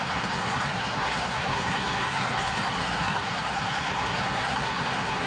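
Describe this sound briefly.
Hydraulic drilling rig running steadily under load as it drills, its engine and hydraulic drive making a continuous, loud, fast-pulsing mechanical sound.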